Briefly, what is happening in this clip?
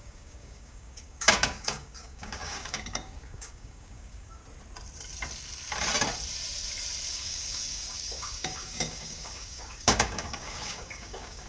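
Shrimp sizzling in hot olive oil and chopped garlic in a frying pan.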